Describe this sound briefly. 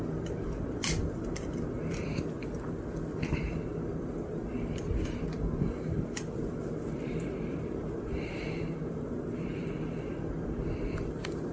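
Scattered light clicks and taps of hands handling the plastic cooling-fan housing of an open laptop.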